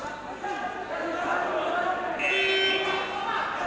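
Indistinct voices shouting and calling out at a fight, with one louder, drawn-out shout about two and a half seconds in.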